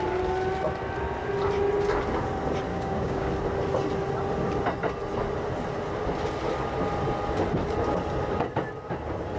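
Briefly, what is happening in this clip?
Kintetsu 8600-series electric train running and picking up speed, its traction motors and gears whining in several tones that rise steadily in pitch, over a steady rumble with a few sharp clicks from the wheels and track.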